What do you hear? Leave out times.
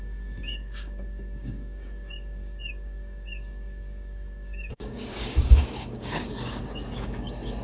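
Newly hatched quail chicks peeping.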